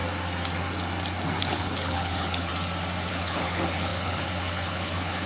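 Loose rock and gravel, pushed off a cliff-side road cut by an excavator, sliding and tumbling down the rock face as a steady rattling hiss with scattered small clicks, over the low steady hum of the excavator's diesel engine.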